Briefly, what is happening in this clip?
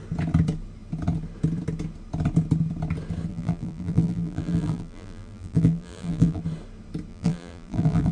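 Typing on a computer keyboard in quick runs of keystrokes, with brief pauses between the runs.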